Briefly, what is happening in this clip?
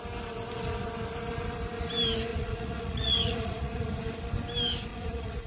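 Quadcopter drone's propellers humming steadily in a hover.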